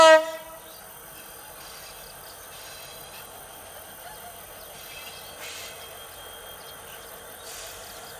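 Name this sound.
train horn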